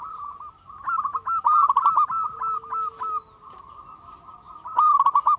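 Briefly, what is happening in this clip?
Zebra dove (perkutut) cooing.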